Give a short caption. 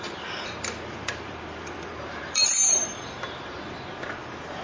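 Metal clicks and clinks from a motorcycle chain breaker and rivet tool being cranked down with a wrench to flare a chain rivet.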